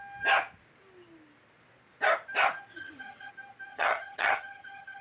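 Small dog barking about seven times in quick pairs at a recorder, which holds a steady note at the start and again through the second half. The dog is afraid of the recorder's sound.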